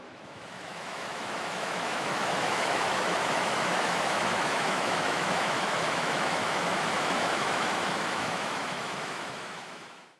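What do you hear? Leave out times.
Rushing river water, a steady even wash.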